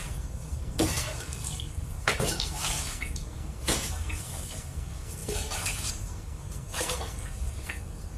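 Water poured into a stainless steel pot of raw rice in several separate pours, each a short splash about every second and a half, over a low steady rumble.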